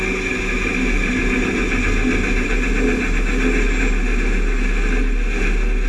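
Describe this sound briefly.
Steady running of harvest machinery while a John Deere combine unloads on the go, its unloading auger pouring grain into a grain cart; engines and auger run evenly with no change in pitch.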